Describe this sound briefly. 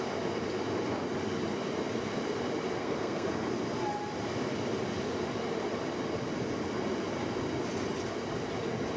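Freight train of bogie cement tank wagons rolling past on the rails, a steady loud rumble of wheels on track.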